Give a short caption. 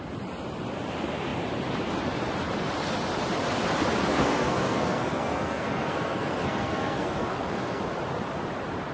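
Ocean surf.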